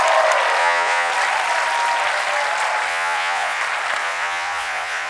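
Studio audience applauding, the applause slowly dying down.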